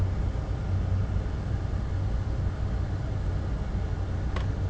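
Steady low hum with a hiss, even throughout, from running workbench equipment. A single faint click comes about four and a half seconds in.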